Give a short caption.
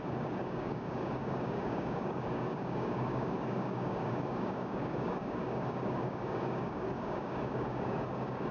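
Steady cabin noise of a McDonnell Douglas MD-82 airliner climbing after takeoff: the rush of airflow and its rear-mounted Pratt & Whitney JT8D turbofans running at climb power, an even, unbroken drone.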